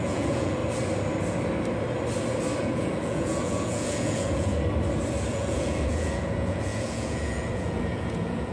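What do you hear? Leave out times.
MTR M-Train electric multiple unit running through a tunnel, heard from inside the carriage.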